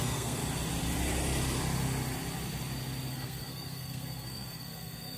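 Motorcycle engine running, loudest about a second in and then slowly fading as it moves off.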